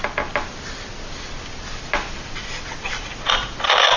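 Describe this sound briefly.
Small plastic pocket AM radio being handled and turned over: a few short plastic clicks and rattles.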